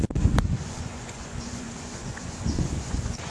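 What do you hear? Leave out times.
Wind gusting across the microphone: a rough, rumbling rush that comes and goes.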